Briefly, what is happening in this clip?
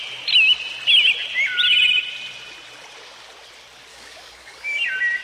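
A songbird singing runs of quick whistled notes with sharp upward and downward slides, in three long phrases with pauses between, over a steady background hiss.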